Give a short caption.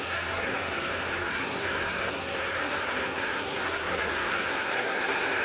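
Diesel engine of a JCB wheel loader running steadily as the machine pushes mud with its front bucket.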